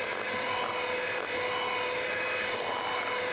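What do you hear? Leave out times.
Handheld electric mixer running at a steady speed, its twin beaters whisking thick egg-and-sugar sponge batter in a stainless steel bowl to blend in the melted butter, with a steady motor whine.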